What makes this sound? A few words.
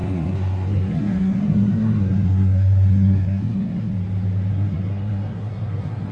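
engine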